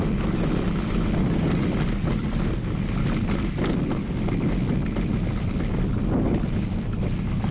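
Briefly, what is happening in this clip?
Steady low wind rumble on the microphone of a mountain bike in motion, with frequent clicks and rattles from the bike over a rough stony trail.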